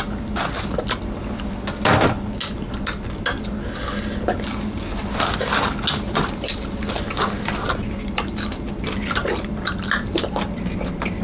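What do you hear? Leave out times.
Close-miked eating: crisp fried chicken being pulled apart and chewed, with scattered crackles and clicks and some light jingling of metal bangles and rings.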